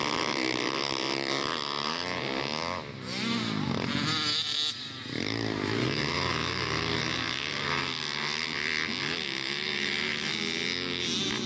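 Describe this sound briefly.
Several pit bikes racing on a dirt track, their small four-stroke single-cylinder engines revving up and down over and over as they accelerate out of turns and shift, several engines overlapping.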